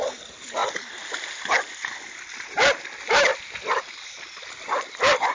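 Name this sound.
dog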